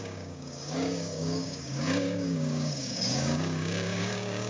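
Off-road race buggy's engine revving up and down several times as it is driven hard through a dirt turn, the pitch climbing and dropping with the throttle.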